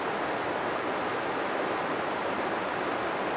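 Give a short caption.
Steady rushing of a river's flowing water, an even hiss that does not change.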